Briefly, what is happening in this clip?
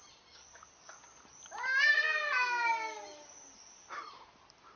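Domestic cat yowling in a face-off with another cat.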